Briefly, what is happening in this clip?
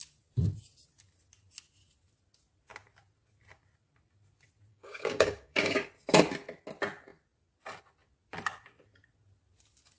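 Small hard plastic toy kitchen pieces (fork, spatula and spoons) clicking and clacking against each other and the plastic playset as they are handled and slotted into place.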